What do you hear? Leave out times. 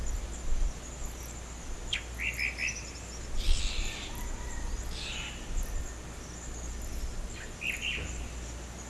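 Morning outdoor field recording: birds chirping and calling in short separate phrases.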